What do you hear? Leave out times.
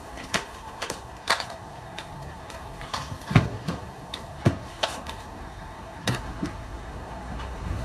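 Scattered sharp plastic clicks and knocks as the dust case and filter are pulled off a Makita cordless handheld vacuum and handled.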